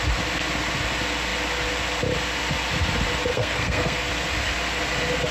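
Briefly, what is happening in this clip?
Steady fan hiss and electrical hum of control-room equipment.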